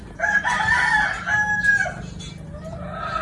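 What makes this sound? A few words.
chicken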